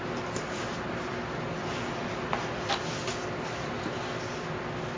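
Cardboard record mailer being handled and its flap opened: a few faint clicks and scrapes of cardboard over a steady background hiss and low hum.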